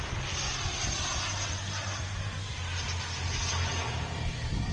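Radio-controlled Elite Aerosports Havoc aerobatic airplane in flight, its motor and propeller making a steady drone with a rush that swells and then eases off toward the end.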